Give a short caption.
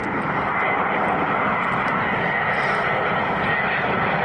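Jet airliner engines through a landing: a Boeing 737-700's CFM56 engines on final approach and touchdown.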